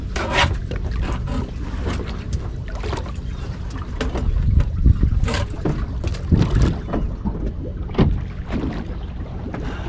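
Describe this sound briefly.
Low rumble of wind and water around a small fishing boat drifting at sea, with scattered short knocks and clicks of gear handled on deck.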